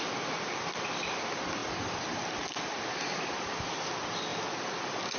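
Light clicks and taps from handling a homemade cardboard toy oven, as its door is lowered and a foil-lined tray is slid inside, over a steady hiss.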